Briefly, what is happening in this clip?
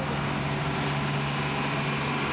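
Diesel engine of a box truck pulling uphill, a steady deep drone that grows louder as the truck passes close.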